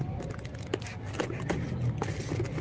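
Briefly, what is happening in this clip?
Folding knife blade cutting through packing tape on a cardboard box: light scraping with a few short sharp ticks.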